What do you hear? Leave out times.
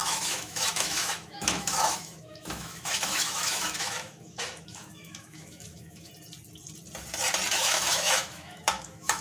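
Metal ladle stirring and scraping a thick halwa mixture in a steel frying pan, in irregular strokes.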